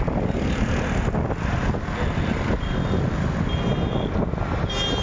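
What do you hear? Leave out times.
Steady rumble of road traffic heard from a moving vehicle: engine and road noise with trucks and a bus nearby.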